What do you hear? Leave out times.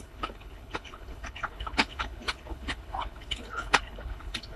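Close-miked eating: a person chewing and slurping chewy spicy noodles with sea snails (golbaengi jjolmyeon), with frequent irregular wet mouth clicks.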